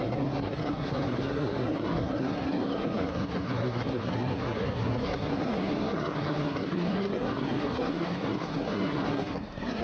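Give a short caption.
City bus heard from inside the passenger cabin while moving: steady engine and road noise with small rattles, and a faint whine that slowly rises and falls in pitch as the bus speeds up and slows down.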